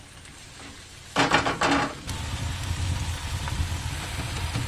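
Tomato-paste and vegetable mixture frying in a cast-iron pan over a wood fire. About a second in, a wooden spoon stirs and scrapes the pan in a few loud strokes, and then a steady sizzle with small crackles carries on.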